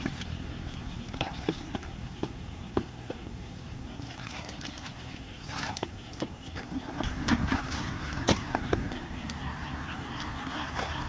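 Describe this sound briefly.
Hands groping and splashing through shallow muddy water and mud, with irregular splashes, sloshes and squelches.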